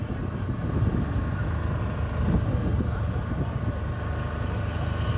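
Steady engine and road noise of a large motorcycle convoy and the moving vehicle it is heard from, with faint voices mixed in; a strong low hum swells near the end.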